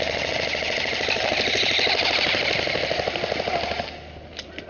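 Airsoft gun firing on full auto, a rapid, even rattle of shots that stops about four seconds in.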